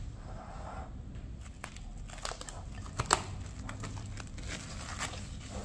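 Plastic cling film being peeled off the rim of a bowl, crinkling and crackling in a run of sharp clicks, the loudest crackle near the middle.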